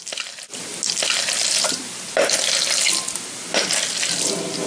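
Cooked macaroni in cheese sauce sliding out of a glass bowl and landing in a ceramic bowl: soft wet squelching and plopping, with two sharp clicks, one about halfway through and another a second or so later.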